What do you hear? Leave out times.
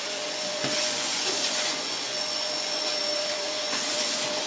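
Red canister vacuum cleaner running steadily with a high whine and suction hiss.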